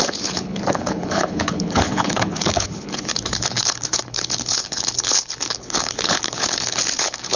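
Cellophane shrink-wrap being peeled off a trading-card box, then a sealed foil card pack torn open: a dense, irregular crinkling and crackling of plastic that eases off near the end.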